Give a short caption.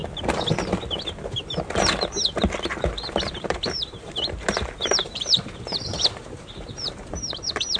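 A brood of two-day-old Icelandic chicks peeping: many short, high chirps, some rising and some falling, overlapping throughout.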